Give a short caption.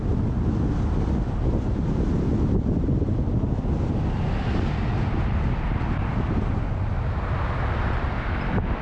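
Wind buffeting the microphone of a camera moving along a road, over steady road and traffic noise.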